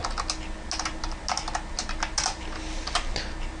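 Typing on a computer keyboard: irregular keystrokes, a few a second, with short pauses between runs.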